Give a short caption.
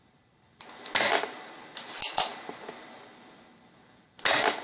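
Spring-loaded desoldering pump snapping and being re-cocked while desoldering an inductor from a switching power supply board: a series of sharp snaps and clicks.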